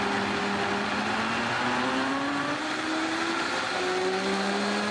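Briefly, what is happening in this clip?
Vitamix countertop blender running at speed, puréeing cooked tomatoes, onion and garlic into soup: a loud, steady whir.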